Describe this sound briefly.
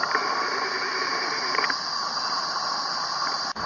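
Summer river ambience: a steady high insect drone over the wash of shallow river current.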